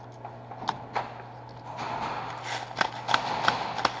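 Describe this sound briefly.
Gear being handled.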